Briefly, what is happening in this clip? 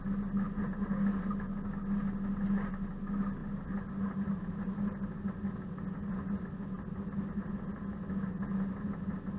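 Diesel engine of a ČKD class 742 diesel-electric locomotive running at a steady, constant drone, picked up by a camera mounted on the locomotive.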